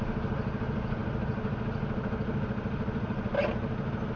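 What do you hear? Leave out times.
Semi-truck's diesel engine running steadily, heard from inside the cab.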